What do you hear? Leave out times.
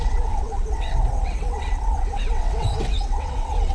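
Wild bush ambience.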